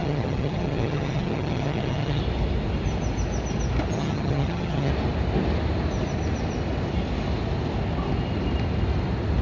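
Steady low outdoor rumble with no distinct machine in it. A small bird's quick high chirping trill breaks in three times over it.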